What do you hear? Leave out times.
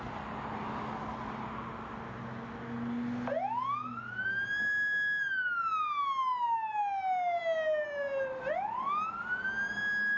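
Fire engine siren wailing.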